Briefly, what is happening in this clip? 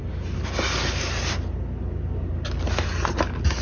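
Cardboard toy box being handled and turned over: three short spells of cardboard rubbing and scraping.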